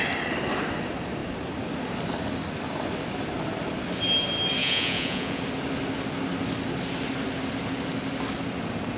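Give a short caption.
Steady low rumble of city vehicle traffic.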